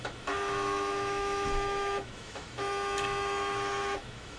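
Silhouette Cameo cutting machine's stepper motors whining steadily as the tool carriage is jogged sideways with the arrow buttons, in two runs of about a second and a half each with a short pause between.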